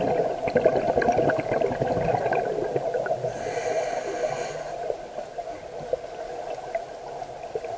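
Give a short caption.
Scuba diver breathing through a regulator underwater.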